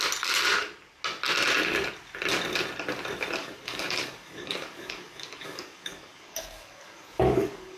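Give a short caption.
Dry almonds rattling as they are poured and handled in a plastic measuring cup.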